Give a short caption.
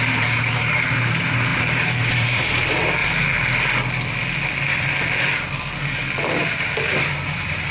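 Mixed vegetables sizzling in hot oil in a wok, stirred with a wooden spatula that scrapes through them now and then.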